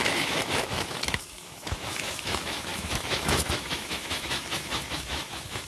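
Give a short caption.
Oil sizzling in a steel pot with mustard seeds popping, broken by a few sharp clicks.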